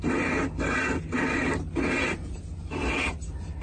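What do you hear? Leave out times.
A Yanmar SD50 sail drive's clutch cone being hand-lapped against its cup with a thin film of lapping compound, giving a gritty metal-on-metal rasping.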